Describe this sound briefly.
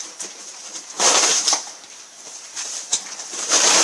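Large cardboard shipping box being cut open and handled.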